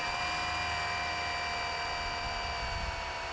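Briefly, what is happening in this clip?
Brushless 5200 kV electric motor and drivetrain of an RC truck whining at full throttle while the wheel spins at speed.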